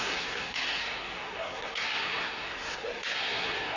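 Ice hockey play in a quiet arena: three sharp clacks of sticks striking the puck, about a second apart and the last one loudest, over a steady hiss from the rink.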